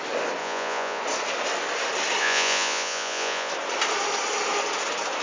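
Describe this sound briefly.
Railcars of CN train 509 rolling along the track: a steady noise of wheels on rail, with a few short, faint wheel squeals.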